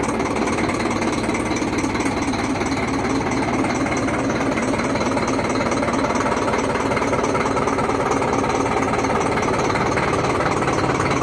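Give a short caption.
1960 Dutra D4K-A tractor's 5.5-litre four-cylinder diesel engine idling steadily with an even, rapid knock.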